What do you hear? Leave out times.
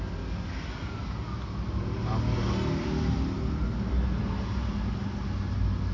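A siren sounds over a steady low rumble.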